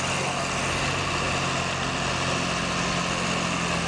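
John Deere tractor's engine running under heavy load at a steady pitch and level, pulling a weight-transfer sled in a tractor pull.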